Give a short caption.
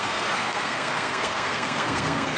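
Heavy rain falling steadily, with water running and dripping off the edge of a corrugated roof.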